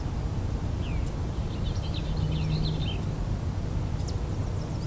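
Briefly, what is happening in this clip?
Songbirds singing on the shore.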